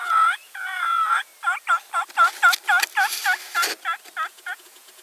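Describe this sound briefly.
Wild turkey calling: three drawn-out warbling notes.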